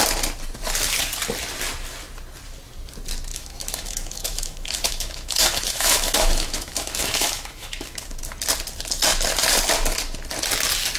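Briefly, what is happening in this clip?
Foil wrappers of 2014 Panini Contenders football card packs being torn open and crumpled by hand: a continuous, irregular crinkling with occasional louder crackles.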